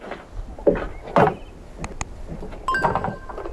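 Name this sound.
puppy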